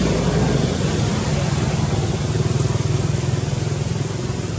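A motor engine running steadily: a low rumble over a hiss, easing off slightly near the end.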